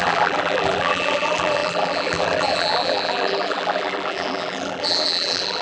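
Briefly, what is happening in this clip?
Basketball being dribbled and bounced on an indoor court during play, with players' footsteps and indistinct voices calling out in the hall.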